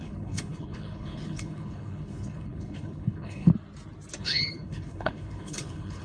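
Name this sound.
canary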